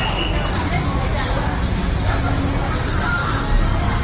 營盛黃昏市場, Guishan Dist. - evening market
Traditional market, traffic sound